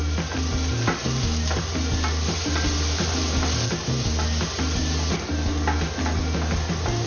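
Chopped onions sizzling in oil in a frying pan, stirred with a spoon that knocks and scrapes against the pan now and then. A low hum runs underneath.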